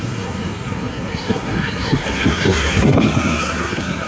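City road traffic heard from among it while moving: a steady engine and road rumble, with a louder rush of noise about three seconds in.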